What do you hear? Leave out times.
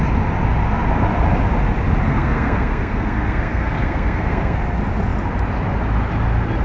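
Steady road-traffic noise: cars driving by with a low rumble.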